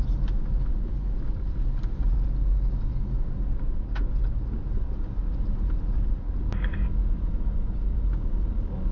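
Vehicle driving on a dirt ranch road, heard from inside the cabin: a steady low rumble of engine and tyres, with a few light knocks and a sharp click about six and a half seconds in.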